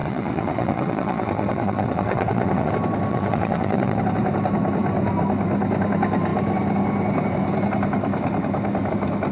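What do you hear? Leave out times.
Komatsu D65PX crawler dozer's diesel engine running steadily under load while it pushes earth with its blade.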